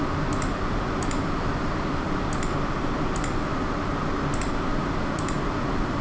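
Computer mouse clicking, a handful of sharp single and double clicks spread about a second apart over faint steady room hiss, as image files are chosen in a file dialog.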